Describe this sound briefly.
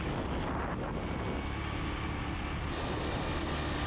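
Suzuki GN125 motorcycle ridden at a steady pace, its air-cooled single-cylinder engine running under wind buffeting on the microphone.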